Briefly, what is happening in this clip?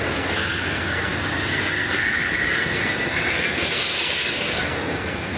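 Loaded coal train rolling past close by: steady rumble and clatter of steel wheels on the rails.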